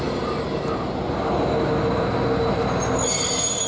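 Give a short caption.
KiHa 40-series diesel railcar pulling into the station and braking: steady engine and rail running noise.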